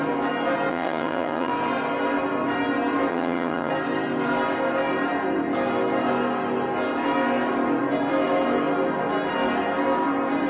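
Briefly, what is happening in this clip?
Church bells ringing continuously, struck in quick succession so that their tones ring on into one another without a break.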